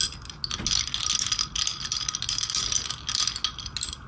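A clear straw stirring ice cubes in a ridged glass of iced coffee: a quick, uneven run of light clinks of ice and straw against the glass.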